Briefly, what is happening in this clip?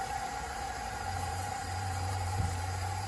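Water running through the hoses and Adey MagnaCleanse flushing filter as a central heating system fills up to pressure.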